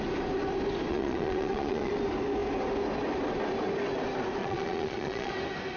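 Empty CSX coal hopper cars rolling past on steel wheels, a continuous loud rumble with a steady ringing tone over it.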